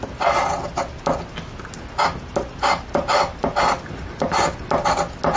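Metal scratcher coin scraping the scratch-off coating from a paper lottery ticket, in a run of short, uneven strokes, a few a second.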